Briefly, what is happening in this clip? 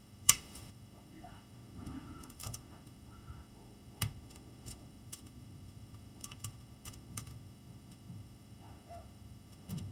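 Lock picking on a round E² lock cylinder: the metal pick and tension wrench clicking in the keyway.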